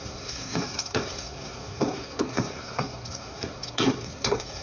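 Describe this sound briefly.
Fried rice sizzling in a small metal saucepan while a wooden spatula stirs it, with frequent sharp taps and scrapes of the spatula against the pan.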